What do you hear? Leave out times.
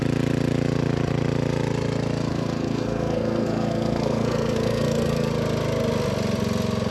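Small single-cylinder engine running steadily, lubricated with thin vegetable oil in place of engine oil.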